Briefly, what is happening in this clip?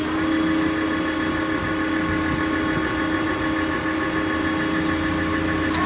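Ford 6.7 diesel idling steadily while driving the hydraulics of a Maintainer 3216 crane.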